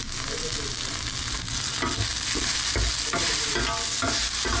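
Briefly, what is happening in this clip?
Chopped red onion and garlic sizzling in oil in a stainless steel frying pan.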